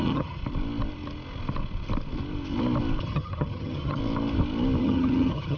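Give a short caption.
Dirt bike engine ridden hard on a rough trail, its pitch climbing and dropping again and again as the throttle is worked.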